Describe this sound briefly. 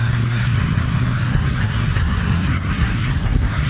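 Sport motorcycle engine running at a steady cruising speed, with only small changes in pitch. Wind rushes over the camera's microphone throughout.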